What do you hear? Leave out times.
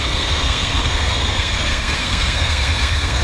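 Skydiving freefall wind rushing over the camera's microphone: a steady, loud rushing noise.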